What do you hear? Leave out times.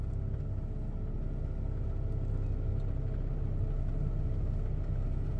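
Heavy truck's diesel engine running steadily, heard from inside the cab as it rolls slowly.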